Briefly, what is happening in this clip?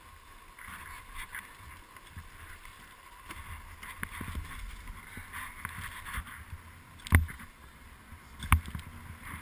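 Skis sliding and scraping over groomed snow: a steady hiss that gets louder as the skier picks up speed, broken by a few sharp knocks.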